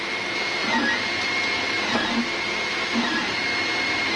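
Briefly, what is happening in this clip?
Printrbot Go Large V2 3D printer running a print.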